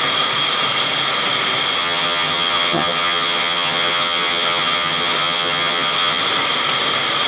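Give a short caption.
Large sawmill band saw running, a loud steady high whine with hiss that holds unchanged.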